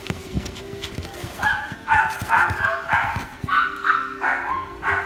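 Puppy yapping, a run of short high-pitched barks about one every half second, starting about one and a half seconds in after some light taps.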